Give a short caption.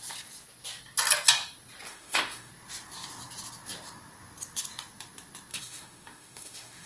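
Sheet of black paper being handled and folded by hand: irregular crackles, rustles and sharp crisp snaps as it is creased.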